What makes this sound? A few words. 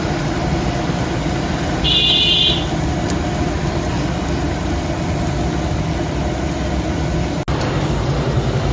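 traffic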